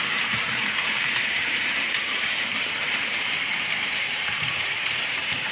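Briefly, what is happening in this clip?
Model railway trains running on track.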